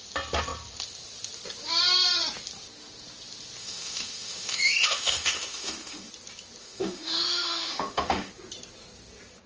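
A farm animal bleating twice, each a long call that rises and falls in pitch, with a shorter bleat near the end. Between the calls, a spatula scrapes and clatters the fried fish out of the wok into a steel bowl over a light sizzle.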